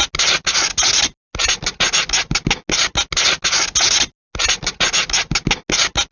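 Pen scratching on paper in quick strokes as words are handwritten, with short breaks about a second and a half and four seconds in.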